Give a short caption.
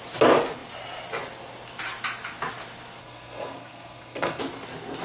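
Scattered knocks and clicks of a plastic mixer bowl and a metal ice cream canister being handled and set down on a countertop.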